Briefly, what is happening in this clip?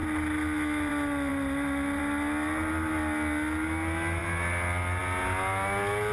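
Sports motorcycle engine heard onboard at track speed. Its pitch rises and falls through the bends, with a few sudden drops where it changes gear.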